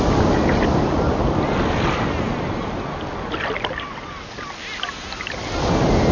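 Ocean surf washing onto a shore, swelling at the start and again about five and a half seconds in. A few short high chirps sound over the wash.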